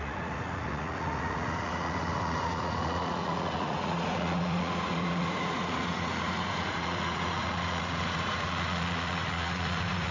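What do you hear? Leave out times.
Kubota DC70 Plus combine harvester running while cutting rice, a steady machine drone.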